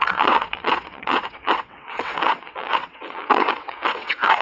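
Ice coated in matcha powder being chewed close to a lapel microphone: a rapid run of sharp, wet crunches, several a second, as the teeth break it up.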